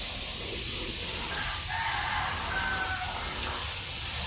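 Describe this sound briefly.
Water spraying from a garden hose's spray wand onto a car's bodywork as the car is rinsed, a steady hiss.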